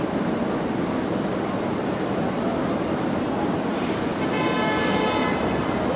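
Steady city street noise of traffic and crowds, with a vehicle horn sounding once for about a second and a half, nearly four and a half seconds in.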